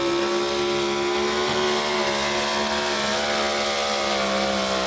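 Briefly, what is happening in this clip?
Pull truck engine run hard under load as the Chevrolet pickup drags the weight-transfer sled.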